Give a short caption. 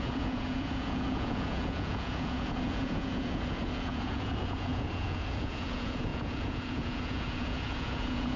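A vehicle engine running steadily while driving.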